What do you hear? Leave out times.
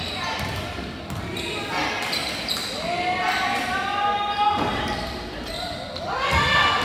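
A basketball bouncing on a hardwood gym floor as players dribble, with indistinct voices of players and spectators calling out in the echoing gym.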